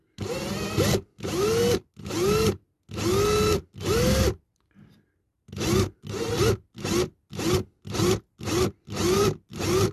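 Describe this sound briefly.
Hand-held electric drill run in short trigger pulses, each spinning up and winding down, as a large twist bit cuts into the peened-over mushroom head of a post on a diecast model car body. After a first longer run.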